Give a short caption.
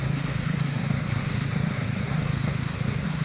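Steady hum of an engine-driven water pump running at constant speed, feeding a fire hose, with the hiss of the water jet spraying onto the pavement.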